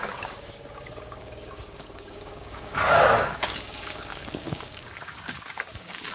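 Elephants digging into dry sand with feet and trunks: gritty scraping with sand trickling and pouring back. About three seconds in comes a short, loud rush of sand.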